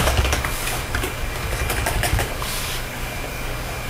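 Typing on a computer keyboard: a quick run of key clicks, busiest over the first two seconds or so, then thinning out to a few scattered keystrokes.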